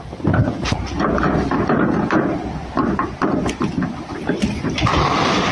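Irregular clicks, scuffs and rustles of a red fox moving about in straw close by, with a longer rustle near the end.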